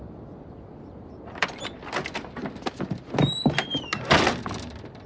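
A door being handled: a run of knocks and clicks, with two heavier thuds about three and four seconds in and a short squeak between them.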